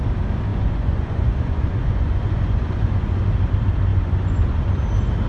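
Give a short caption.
Steady low rumble of diesel semi-trucks idling and moving around a truck stop lot.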